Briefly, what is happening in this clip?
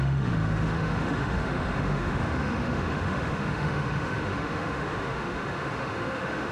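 Honda Fit Hybrid with an aftermarket Kakimoto Kai muffler driving.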